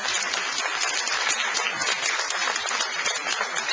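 Audience applauding, with many quick, irregular claps, some of them sharp and close by.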